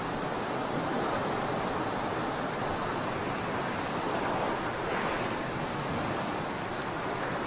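Tornado wet vacuum running, its squeegee attachment sucking water and concrete slurry off the floor: a steady rushing hiss, with a brief sharper burst about four and a half seconds in.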